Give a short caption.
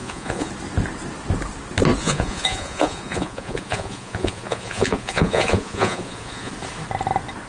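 A spatula folding and scraping a thick pink berry mousse mixture in a glass mixing bowl: soft wet squelches with sharp clinks and taps of the spatula against the glass.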